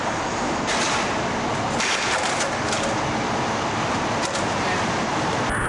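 Skateboard wheels rolling on rough concrete, a loud steady rumble broken by several sharp clacks of the board hitting the ground. About five and a half seconds in, it changes to a deeper rumble.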